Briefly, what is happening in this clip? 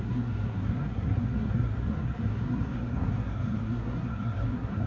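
Gibson/Nordyne gas furnace running steadily, with its motors giving a low hum and a thin steady whine.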